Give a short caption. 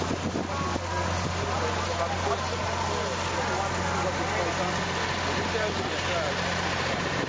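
The engine of a cane elevator at a canal-side loading point running steadily with a low hum, with voices chattering in the background.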